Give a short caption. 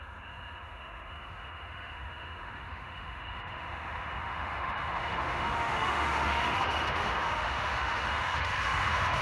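Twin-engine Airbus jet airliner at takeoff power, rolling down the runway.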